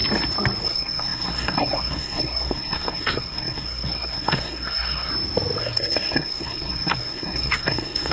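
Hands rummaging among wet stones and small twigs at the edge of a muddy trickle, giving scattered sharp clicks and small knocks, the loudest about seven and a half seconds in. A steady high-pitched tone sits underneath.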